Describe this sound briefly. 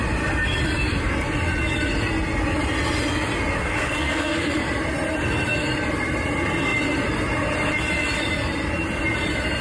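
Double-stack intermodal freight train's cars rolling past at steady speed: a continuous rumble of wheels on rail with a thin high squeal of wheels over it.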